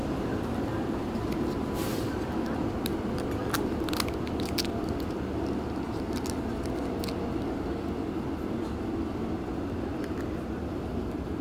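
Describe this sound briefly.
Seoul Metro Line 2 subway train running, heard from inside the carriage: a steady rumble with a faint steady whine.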